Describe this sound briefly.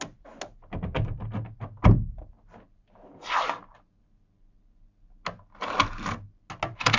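Small magnetic metal balls clicking and snapping together as they are stacked and pressed into shape by hand: scattered single clicks, with several runs of quick clicking and rattling where many balls snap on at once.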